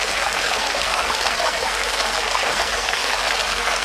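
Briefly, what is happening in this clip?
Steady bubbling and splashing of water circulating in a large aquarium, with a low hum underneath.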